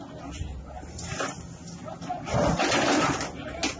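A Case wheeled excavator's bucket breaking down a concrete-block wall. A loud crash of falling blocks and rubble comes about two and a half seconds in, over the steady low running of the machine.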